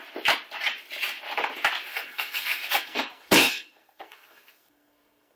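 Cardboard box-wine carton being torn open and its plastic wine bag handled. A knock, then a dense run of ripping and crinkling, and another sharp knock about three and a half seconds in. After that it goes nearly quiet, with a faint low hum.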